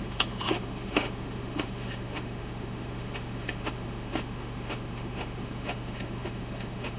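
Close-up crunchy chewing of raw kohlrabi: irregular crisp crunches, more frequent in the first two seconds, then sparser, over a steady low electrical hum.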